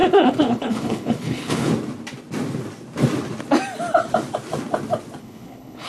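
A toddler's high-pitched vocalizing: squeals right at the start and a quick run of short, repeated high squeals about four seconds in. A few soft knocks come from the balloons being batted about.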